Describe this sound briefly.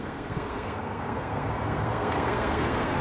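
Emergency vehicle sirens.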